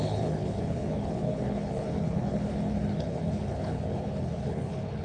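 A steady low rumble with a hum, easing off slightly near the end.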